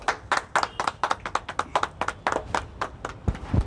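A small group of people clapping their hands: quick, uneven claps, a few each second. A couple of low thumps come near the end.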